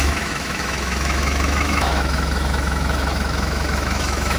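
Box moving truck's engine running with a steady low rumble as the truck drives away.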